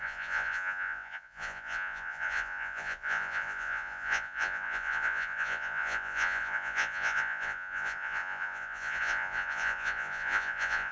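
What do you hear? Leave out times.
Mountain bike riding over a rocky dirt trail, picked up by a camera mounted on the bike or rider: a steady whir with constant rattling and sharp clicks as the wheels hit stones and bumps.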